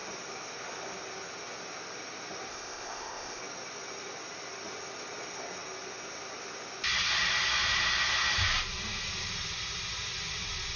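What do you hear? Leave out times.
CNC turning centre (Mazak QT-Compact 200MSY) machining inside its enclosure: a steady hiss and hum of spindle, cutting and coolant through drilling and synchronized tapping.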